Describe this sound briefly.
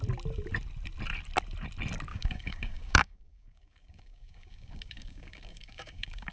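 Water sloshing and gurgling around an underwater camera, coming in surges, with a few sharp knocks.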